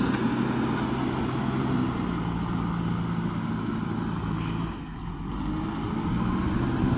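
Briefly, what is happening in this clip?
JCB 3DX backhoe loader's four-cylinder diesel engine running under load, its revs rising and falling as the machine drives and works. The sound dips briefly several times.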